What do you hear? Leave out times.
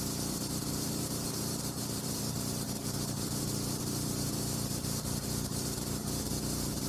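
Steady hiss and low hum with no other sound: the noise floor of a silent film's transfer, which carries no soundtrack.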